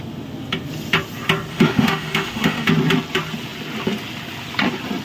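Metal spoon knocking and scraping against a stainless-steel bowl, tapping ginger-garlic paste out into a cooking pot: a run of sharp knocks, about two to three a second.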